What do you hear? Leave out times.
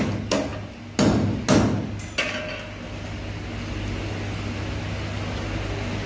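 Hand hammer striking a pedestal fan's metal hub and sheet-metal blade assembly.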